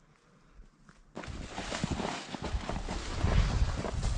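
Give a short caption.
Footsteps and rustling in brush and on gravel, with brief indistinct voices.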